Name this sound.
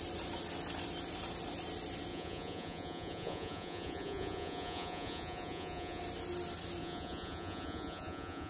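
hiss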